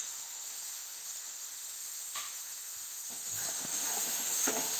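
Chopped tomatoes sizzling in hot oil and spice paste in a kadai. From about three seconds in, a steel spatula stirs and scrapes through the pan in repeated strokes, and the sizzling gets louder.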